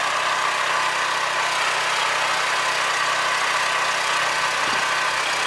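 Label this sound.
engine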